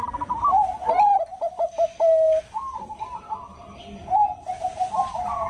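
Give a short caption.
Bangkok perkutut (zebra dove) cooing in repeated phrases, each a quick run of short notes running into longer sliding coos.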